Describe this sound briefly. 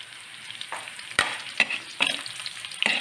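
Sliced onion and garlic sautéing in oil in a stainless steel wok: a steady sizzle with a metal spoon scraping and clicking against the pan as they are stirred.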